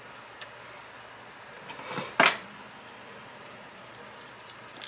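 Paper crafting pieces being handled while a piece is glued down: a short rubbing swipe about two seconds in that ends in a sharp tap, then a quick run of light ticks and crinkles near the end.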